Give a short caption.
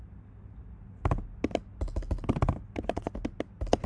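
Typing on a computer keyboard.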